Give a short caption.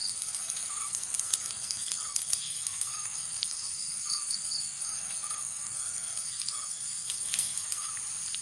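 Tropical forest ambience: a steady high-pitched insect drone with small chirps repeating in short runs.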